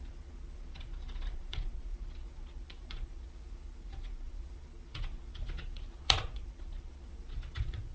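Typing on a computer keyboard: irregular keystrokes with one sharper, louder key strike about six seconds in, over a steady low hum.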